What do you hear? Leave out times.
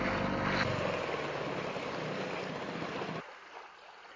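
Outboard motor on an inflatable dinghy running steadily, with water rushing along the hull.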